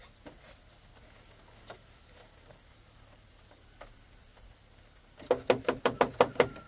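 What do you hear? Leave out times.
Quick runs of sharp knocks.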